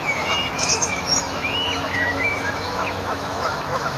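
Newborn swan cygnets peeping: many short, high calls that overlap and bend in pitch.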